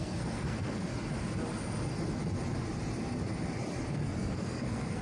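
Auxiliary power unit of a parked Boeing 787-8 running: a loud, steady rushing noise with a faint high whine.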